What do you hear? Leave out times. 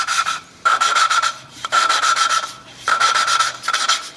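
A valve being hand-lapped onto its seat in an opposed-twin engine's cylinder head: a wooden lapping stick spun back and forth between gloved palms, making a fast gritty rubbing with a thin squeal. The rubbing comes in about six bouts separated by short pauses.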